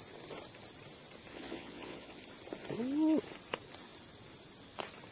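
Insects, crickets or similar, trilling on one steady high-pitched tone. Near the middle comes a short rising-then-falling call, and there are a few faint ticks.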